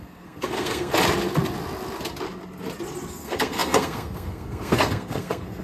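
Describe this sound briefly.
Automated side-loading garbage truck at work: its diesel engine and hydraulics run with a steady low hum, broken by many irregular bangs and clanks as the arm grabs, lifts, empties and sets down the carts.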